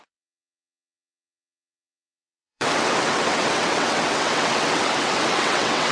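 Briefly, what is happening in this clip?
Mountain stream rushing and splashing down a whitewater cascade over rock ledges, a steady loud rush.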